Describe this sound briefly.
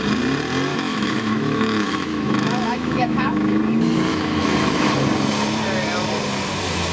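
Dodge pickup truck's engine revving hard as it drives through a mud bog pit, its pitch rising and falling repeatedly with the throttle.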